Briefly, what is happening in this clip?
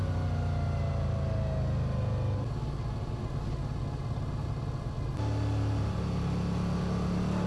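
Moto Guzzi V35's air-cooled 90-degree V-twin running under way, heard from the rider's seat.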